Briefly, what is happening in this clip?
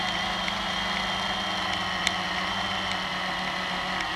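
Blade 350 QX quadcopter's four brushless electric motors and propellers whining steadily in flight, heard from the camera it carries. The pitch wavers slightly as the motors adjust their speed.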